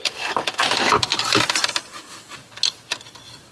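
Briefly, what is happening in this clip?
Stiff insulated wire leads rubbing and clicking as hands bend and handle them against the surge protector's plastic housing.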